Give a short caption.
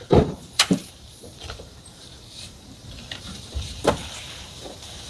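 2022 Ford Bronco's side-hinged rear tailgate being opened and shut.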